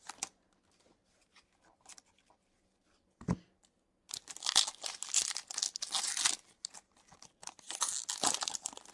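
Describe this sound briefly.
Foil hockey card pack wrappers from an Upper Deck Series 1 blaster being torn open and crinkled, in three spells of tearing and rustling.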